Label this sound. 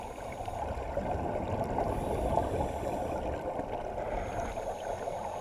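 diver bubbles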